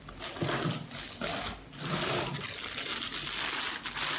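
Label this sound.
plastic bag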